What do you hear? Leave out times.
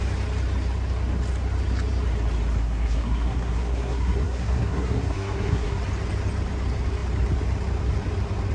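A moving car's engine and road noise.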